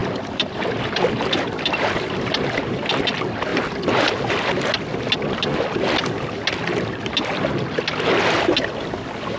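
Fishing kayak moving across open water: water sloshing and lapping against the plastic hull, with wind on the microphone. Frequent irregular sharp clicks and knocks run through it.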